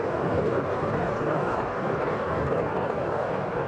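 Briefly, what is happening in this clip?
Heavy rain heard from inside a building.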